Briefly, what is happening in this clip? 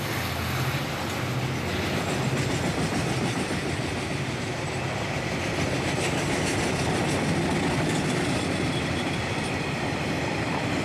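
KiwiRail DFT-class diesel locomotives passing with their engines droning.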